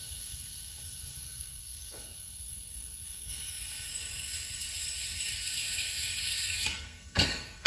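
Steady hiss of butane gas, getting louder about three seconds in. Two sharp clicks near the end are the loudest sounds.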